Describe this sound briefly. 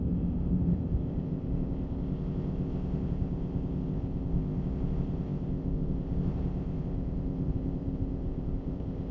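Wind from the airflow of a paraglider in flight buffeting the camera's microphone.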